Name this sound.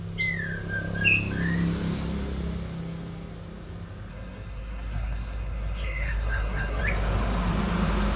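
songbird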